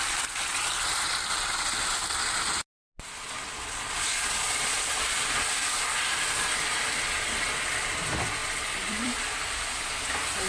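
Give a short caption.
Marinated chicken pieces sizzling as they fry with browned onions in a stainless steel pot, stirred with a spatula.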